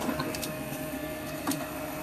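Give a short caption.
Small metal lathe with a four-jaw chuck coasting to a stop after drilling.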